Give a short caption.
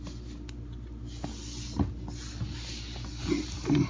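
Hand-handling noises from a dishwasher water inlet valve and its brass fitting being turned and screwed together: faint clicks and soft rustling.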